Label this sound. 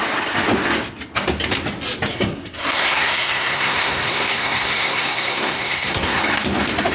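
banding machine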